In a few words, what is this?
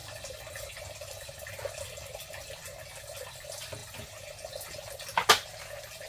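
bamboo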